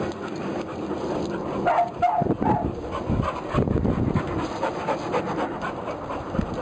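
Pit bulls panting as they play and wrestle, with irregular rough scuffling sounds mixed in.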